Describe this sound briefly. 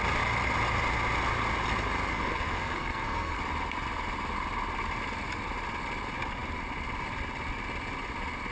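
Racing kart's engine running under way, heard from on board the kart.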